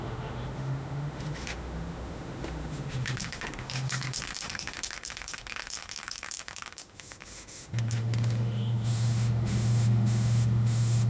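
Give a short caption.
Aerosol spray paint can: first shaken.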